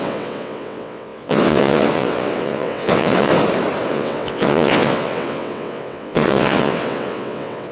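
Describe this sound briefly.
82-shot 1.4 compound firework cake firing aerial shots.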